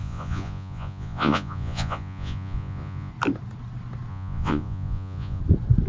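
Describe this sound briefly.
Low wind rumble on the microphone with scattered light clicks and ticks from a kayak angler handling a baitcasting rod and reel.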